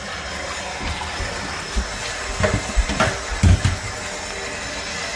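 Kitchen tap running into a stainless steel sink while food is rinsed by hand in a plastic basin. A few short knocks and clatters come in the middle, the loudest a little past three seconds in.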